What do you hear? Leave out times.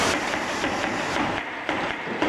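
Laub/Hunt inline filling machine running: its conveyor and pneumatic filling heads make a continuous clatter of rapid clicks and knocks.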